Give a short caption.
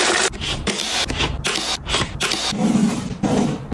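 Dry snacks poured from crinkly bags into clear plastic storage containers, rattling and clattering as they land. Plastic containers and lids click and clack as they are handled and set down.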